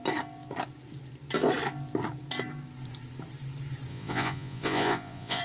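Sliced onions and whole garam masala sizzling as they fry in hot oil in a metal pot. A perforated metal spoon scrapes and clinks against the pot as they are stirred, about one or two strokes a second, some of them ringing.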